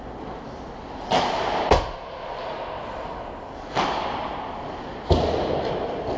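Ice-hockey shots on the rink: two sharp puck-and-stick impacts, about two seconds and five and a half seconds in, each with a rasping scrape on the ice around it.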